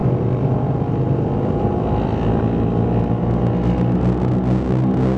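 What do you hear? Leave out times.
Twin radial piston engines of a Douglas DC-3 running at high power, heard from inside the cockpit as the aircraft starts its takeoff run: a loud, steady drone.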